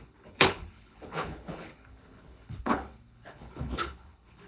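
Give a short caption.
Plastic parts of an Epson SC-F570 printer being handled and fitted: a run of irregular clattering knocks and clicks.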